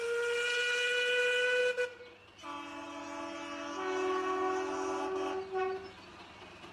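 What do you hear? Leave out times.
Steam locomotive whistles on the 15-inch-gauge Romney, Hythe & Dymchurch Railway.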